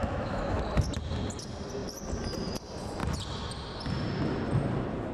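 Basketball game in a gym: the ball bouncing on the court in sharp knocks, the loudest about a second in, with short high-pitched sneaker squeaks on the floor, all echoing in the hall.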